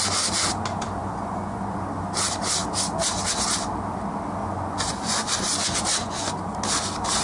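Paintbrush scrubbing oil paint onto stretched canvas: spells of quick, scratchy back-and-forth strokes, four bursts with short pauses between them.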